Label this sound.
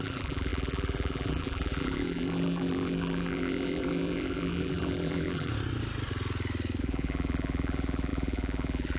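motorcycle engine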